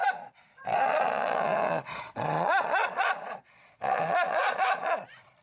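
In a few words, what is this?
dog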